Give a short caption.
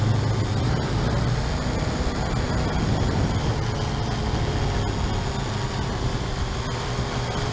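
Syma X8-C quadcopter's motors and propellers whirring steadily, heard from a camera mounted on the quad.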